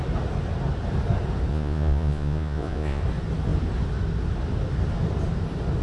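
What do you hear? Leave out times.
Steady running rumble of a Taiwan Railway EMU900 electric multiple unit, heard from inside the passenger car while the train is moving.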